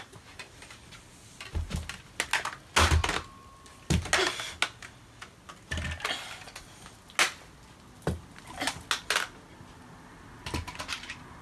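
Irregular clicks and knocks of hard plastic toy parts being handled and fitted together, as a toy robot's detachable arm is put back on; the sharpest knock comes about three seconds in.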